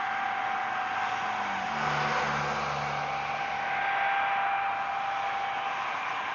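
Lockheed C-5A Galaxy's General Electric TF39 turbofan engines running with a steady high whine as the jet rolls along the runway. A lower hum joins in about one and a half seconds in and fades out a couple of seconds later.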